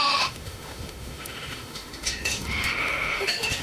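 Small livestock bleating: one loud wavering bleat at the start, then a fainter bleat about three seconds in.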